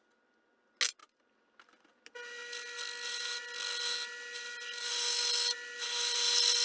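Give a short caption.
Miniature metal lathe running with a steady motor whine while the tool cuts the spinning crankshaft part for a model four-stroke engine, the cutting noise coming and going.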